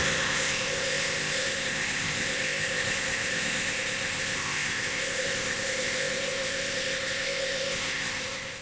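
Vacuum cleaner motor running steadily, a constant airy hiss with a steady whine, sucking dust and debris out of tile grout joints. It fades out near the end.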